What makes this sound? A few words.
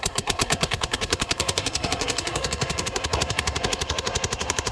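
diesel engine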